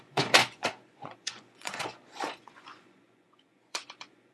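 A sheet of textured white cardstock being handled on a cutting mat: a faint run of crisp crackling and light taps for about two and a half seconds. After a short pause, a couple of clicks follow near the end.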